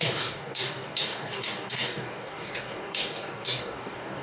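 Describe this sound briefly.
Sharp metal clinks and knocks of a hand tool working on the cast-iron frame of a Merritt treadle sewing machine stand.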